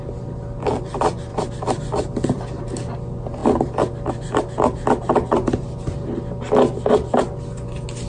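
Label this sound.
nail file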